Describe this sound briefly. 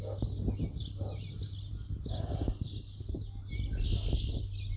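Scattered knocks and rustles as a brown bear rubs its back against a wire-mesh fence post.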